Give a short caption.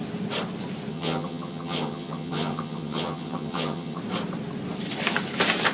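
A pen scratching across paper in quick, uneven scribbling strokes.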